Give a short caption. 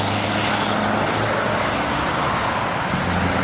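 Scania R500's V8 diesel accelerating hard as the truck pulls away. The engine note climbs and drops back again and again as it shifts up through the gears.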